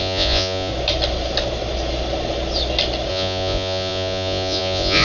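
Typing on a computer keyboard: a few scattered keystrokes, then a quick run of keys near the end, over a faint steady hum.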